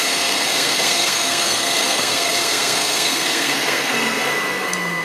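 CNC router spindle running at a steady high whine while its bit cuts a profile through a wooden board, with the hiss of the cut and chips.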